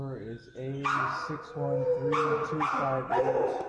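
A dog barking several times, with the barks starting about a second in and coming roughly a second apart.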